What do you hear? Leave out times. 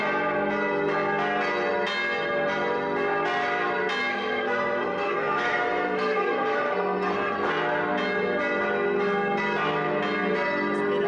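Several church bells ringing together, a continuous stream of overlapping strokes with long ringing tones.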